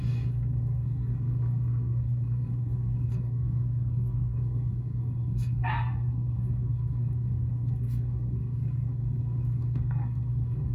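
A steady low hum, with one short high squeak from a ten-day-old nursing puppy about two-thirds of the way through.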